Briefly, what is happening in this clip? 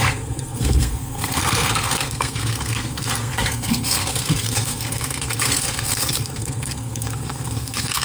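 Small handling sounds while instant ramyeon is cooked in a pot.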